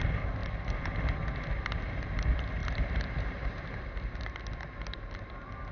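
Wind and road rush past the microphone of a Piaggio X Evo 125 scooter riding in rain, with many small raindrop ticks on the camera. The rushing slowly dies down as the scooter slows into queued traffic.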